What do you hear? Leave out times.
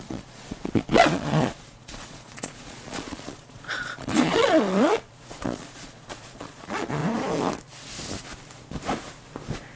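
A clear plastic bag crinkling and rustling as fabric is pulled out of it, in uneven bouts with short pauses.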